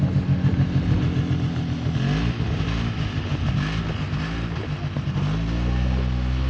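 Snowmobile engine running with a rapid pulsing beat. Its pitch rises about two seconds in and again near the end as it revs up.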